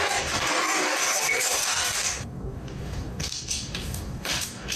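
Ice cubes spilling and clattering onto a hard tiled floor: a dense rattling clatter that cuts off after about two and a half seconds, followed by a few scattered light clicks.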